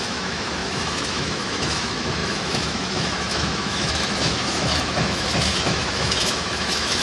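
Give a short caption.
Motor-driven oilseed-processing machine running steadily with a loud, continuous rattling clatter as material is fed into its hopper.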